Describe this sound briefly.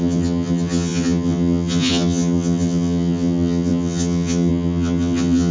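Scattered small clicks and taps of a Logitech G703 mouse's plastic shell and parts being taken apart by hand, over a steady low hum.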